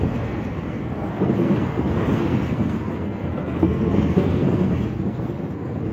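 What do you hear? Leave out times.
CSX freight train of tank cars rolling past, wheels clicking over the rail joints.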